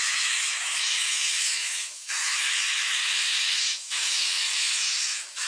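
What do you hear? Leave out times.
Steam locomotive blowing off steam in a long, loud hiss, broken by a few brief gaps.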